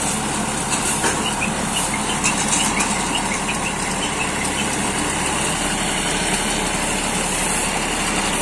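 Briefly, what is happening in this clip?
Tractor diesel engine running steadily under load while driving a Jaysan JRB310 round baler that picks up and rolls straw, its rollers and pickup running.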